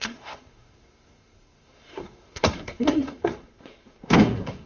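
A series of sharp knocks and thuds: a couple just after the start, a cluster about two and a half to three and a half seconds in, and the loudest, a slam, a little after four seconds.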